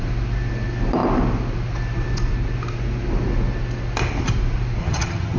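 Electric grain grinder humming steadily, with sharp metallic clanks about half a second in and a few more near the end.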